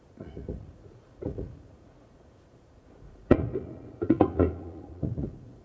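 Ceramic wash basin being shifted and knocked on its pedestal while its seating is checked: scattered light knocks and rubs, then a sharp knock about three and a half seconds in followed by a quick cluster of clattering knocks with a brief ring.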